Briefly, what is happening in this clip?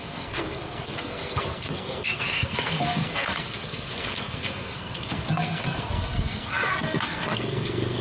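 Scattered light taps and clicks of hands and utensils on a wooden chopping block.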